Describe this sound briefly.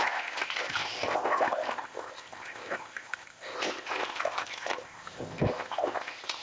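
Footsteps splashing and sloshing through shallow tidal water over soft mud, in an irregular run of steps.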